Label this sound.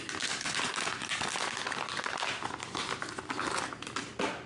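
plastic bag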